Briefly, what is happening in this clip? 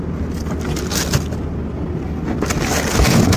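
Handling noise as a shoe and its cardboard box are handled.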